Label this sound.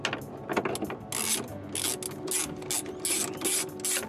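ratchet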